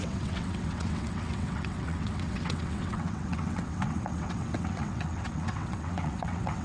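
Wood fire crackling under fish grilling on a rack of sticks: scattered sharp pops that come more often and louder near the end, over a steady low hum.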